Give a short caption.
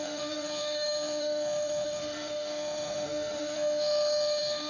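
CNC router spindle running with a steady whine as its bit cuts into a wooden panel, with the rasp of the cut underneath.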